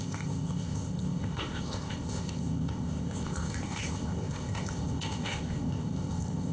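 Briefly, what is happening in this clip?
Two people eating at a table: forks clicking and scraping on plates, with chewing of gravy-soaked fried chicken.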